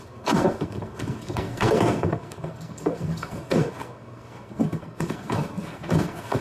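Four sharp knocks a second or two apart, the loudest about two seconds in, with rustling between: cardboard boxes and packages being handled.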